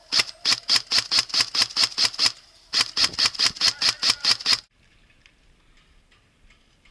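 G&P M4 airsoft electric rifle firing rapid single shots, about six a second, in two strings of a dozen or so sharp cracks with a short break between them.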